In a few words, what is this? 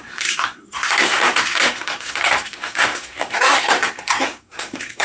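balloon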